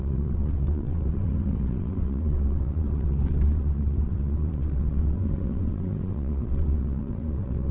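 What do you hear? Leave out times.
Mazda RX-8's twin-rotor rotary engine and road rumble inside the cabin while driving, the engine note stepping down and back up in pitch several times as it goes through gear changes.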